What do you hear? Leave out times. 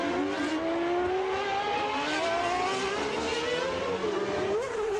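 Several 1992 Formula One cars' high-revving racing engines braking, downshifting and accelerating through a corner, their notes sliding up and down and overlapping as they pass.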